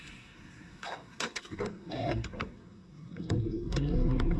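Electric trolling motor whirring briefly, rising and then falling in pitch, about three and a half seconds in. Scattered clicks and knocks of handling on the boat run through it.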